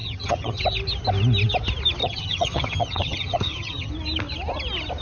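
Chickens clucking with short repeated calls, over a busy chorus of high, quick chirps.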